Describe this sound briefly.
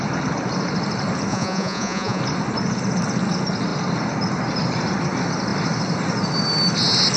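Ambient ocean soundscape.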